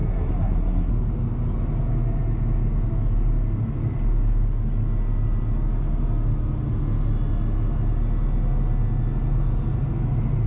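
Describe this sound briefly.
Deutz-Fahr 6185 TTV tractor's six-cylinder diesel running steadily under load, heard from inside the cab, while pulling a Samson PG18 slurry tanker. It is a low, even drone with a faint whine above it.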